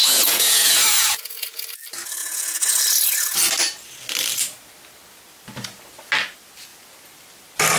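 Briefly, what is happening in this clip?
Hacksaw strokes cutting metal tube and aluminium angle held in a bench vise, in a series of short rasping bursts that start and stop abruptly, with small metallic clicks and quiet gaps in between.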